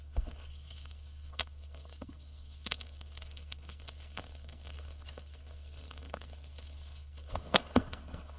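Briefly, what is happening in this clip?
Hands crushing and crumbling reformed gym chalk blocks, dyed blue and plain white, into powder: scattered soft crunches and crackles.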